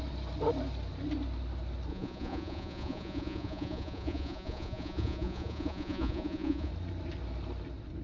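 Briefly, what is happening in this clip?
Ford Bronco buggy's engine running at low revs, a steady low rumble, as the buggy crawls over slickrock.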